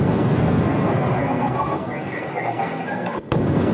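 A pressure cooker bomb detonated by an army disposal team: a sudden loud blast, followed by dense, sustained noise. From about a second in, a car alarm wails over it, set off by the blast. The noise breaks off briefly and starts again suddenly about three and a half seconds in.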